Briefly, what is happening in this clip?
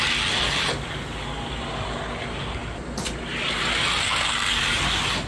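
Die-cast Stiletto toy car making two warm-up runs down a gravity race track.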